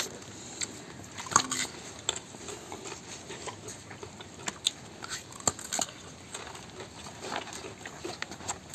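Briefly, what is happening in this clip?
A person biting into and chewing a slice of fresh fruit, heard as scattered, irregular short clicks and crunches.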